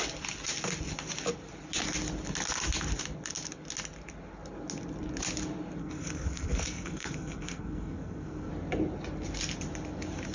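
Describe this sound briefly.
Packaging being handled and unwrapped.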